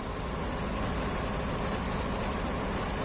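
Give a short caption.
Wooden cargo boat's inboard engine running steadily under way at sea, a loud, even drone.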